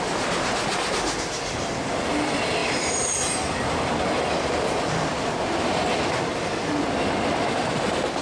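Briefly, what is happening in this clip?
Freight train cars rolling steadily past a grade crossing, the wheels clicking over the rail joints.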